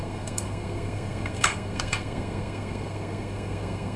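A few faint, scattered computer keyboard key presses as a command is typed, heard over a steady low hum.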